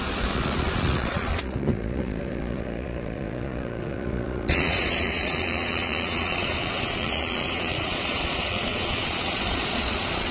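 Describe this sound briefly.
Moss-treatment spray hissing from a hose spray gun onto terracotta roof tiles, with a steady mechanical hum underneath.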